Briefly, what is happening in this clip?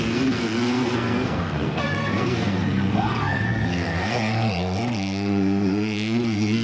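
Several dirt bike engines revving hard as riders pull away through deep muddy ruts.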